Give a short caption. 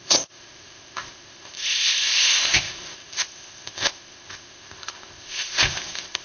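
Hands pressing, poking and stretching slime: a run of sharp sticky pops and clicks.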